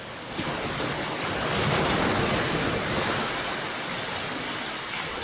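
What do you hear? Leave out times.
Ocean surf breaking on a beach.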